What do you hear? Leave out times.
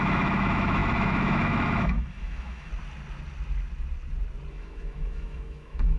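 A racing powerboat's engine running steadily at low speed.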